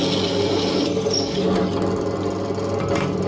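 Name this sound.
power tool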